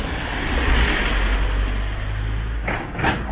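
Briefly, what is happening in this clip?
A motor vehicle passing close by.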